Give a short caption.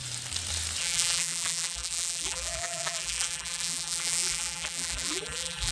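Beef sizzling as it cooks, a steady crackling hiss. A few short pitched squeaks come now and then.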